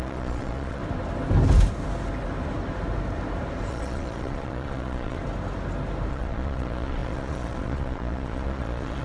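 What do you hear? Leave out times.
Road noise inside a moving car's cabin: a steady low rumble of engine and tyres on the road. A few short low thumps stand out.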